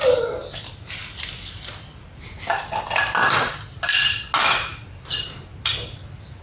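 Hard objects knocking and clinking on a tiled floor as a smashed plastic piggy bank and a hammer are handled: a handful of sharp clacks, some briefly ringing, in the second half.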